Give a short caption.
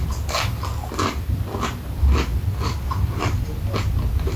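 Close-miked chewing of crispy chicken nuggets.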